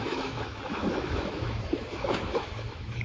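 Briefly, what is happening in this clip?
Pond water splashing and churning as men wade through it and large fish thrash in a seine net, with irregular splashes.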